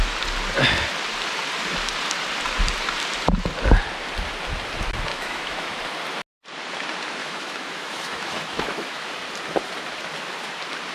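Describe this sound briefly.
Heavy rain falling steadily.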